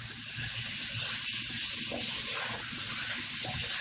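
Chicken pieces sizzling as they sear in a hot nonstick sauté pan and are stirred with a silicone spatula: a faint, steady frying hiss with a few light ticks.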